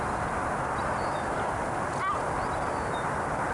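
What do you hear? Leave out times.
Birds giving short, repeated calls over a steady background rush.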